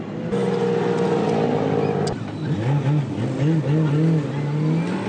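Light truck's engine running steadily, then, after a sudden cut, revved in a series of short blips, its pitch rising and falling several times and climbing near the end.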